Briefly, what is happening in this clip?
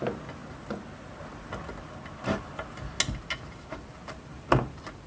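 Scattered clicks, taps and knocks of hands handling an ATX power supply's metal case and small plastic parts on a workbench.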